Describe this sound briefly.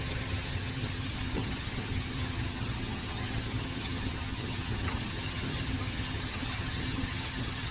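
Steady machine hum from a powered-up CNC tube bender: a low drone with two steady tones that shift slightly in pitch now and then.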